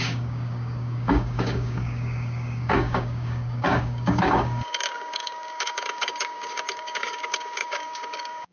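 Walnut boards being set down and shuffled on metal bar clamps: a few sharp knocks of wood against wood and metal, then a run of small clicks and taps. A low steady hum underneath stops about halfway.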